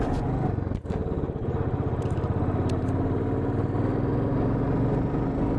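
Motorcycle engine running steadily while riding, heard from on the bike, with a brief drop in sound about a second in.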